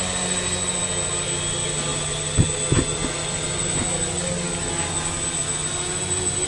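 Roughly 500-size quadcopter hovering in GPS position hold: its electric motors and propellers buzz steadily, with a high whine over the buzz. Two short knocks about two and a half seconds in.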